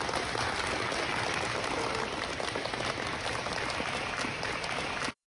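A group of young children clapping: dense, irregular applause in a school gymnasium, held at a steady level, which cuts off abruptly shortly before the end.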